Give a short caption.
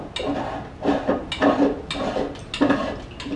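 Lid of a clear plastic coolant tank, a filter-housing canister, being set on and screwed down by hand.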